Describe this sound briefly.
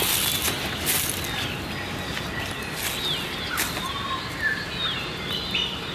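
Birds calling in woodland: many short chirps and whistled notes scattered throughout, over a faint steady background hiss, with a few sharp clicks.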